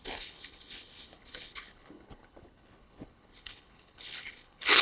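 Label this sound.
packaging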